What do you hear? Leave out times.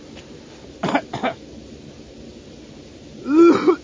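A man coughing in thick smoke from burning leaves.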